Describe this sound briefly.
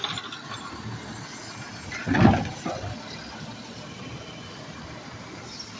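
Automated side-loader garbage truck working a pickup.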